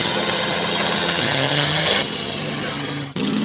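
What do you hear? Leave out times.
A turbocharged International Harvester tractor's engine running hard under load as it pulls the sled.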